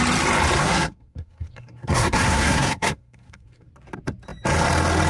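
Power drill driving screws into a 2x4, three bursts of about a second each with short pauses between.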